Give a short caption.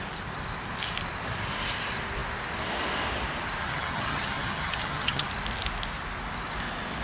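Insects singing in a steady high drone. Over it come close rustling and handling noises as a freshly killed squirrel is skinned and pulled apart by hand.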